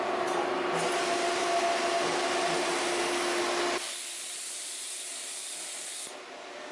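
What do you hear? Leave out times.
Euromac MTX CNC turret punch press and its load/unload system running.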